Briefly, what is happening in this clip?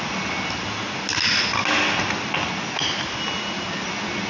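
Marbles clattering through a balsa-wood marble run: irregular clicks, knocks and short rolling rattles as they drop into the pockets of a hand-turned half wheel and run along the wooden runways, with a few quieter pauses in between.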